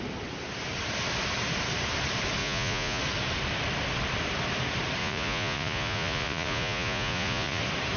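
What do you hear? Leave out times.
Steady rushing of a waterfall and cascading mountain stream, its tone shifting several times where the shots change.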